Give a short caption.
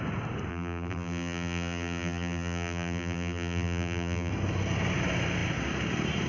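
Vegetable Manchurian and cabbage frying in a wok over a gas burner, a steady sizzle with occasional clinks of a metal ladle against the wok.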